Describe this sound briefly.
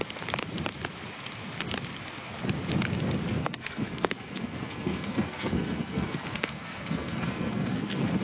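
Large fire burning: dense, irregular crackling and popping over a low, uneven rumble.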